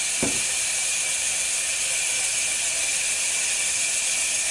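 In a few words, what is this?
band saw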